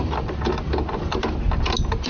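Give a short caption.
Irregular run of small metallic clicks and knocks from hand tools working on a condenser fan motor and blade assembly, over a low steady hum.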